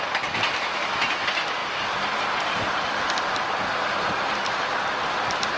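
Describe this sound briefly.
Freight train of covered hopper cars rolling past with a steady rushing noise, its wheels clicking irregularly over the rail joints.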